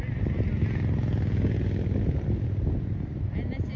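A road vehicle passing close by: a low rumble that swells and then begins to fade near the end.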